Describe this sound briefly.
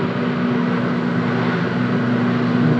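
Inside a GTT Hitachi Rail tram: a steady electrical hum from the onboard equipment while the tram stands still.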